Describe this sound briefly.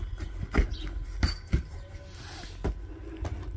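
A football being kicked and thudding on a grass lawn: about ten irregular dull knocks.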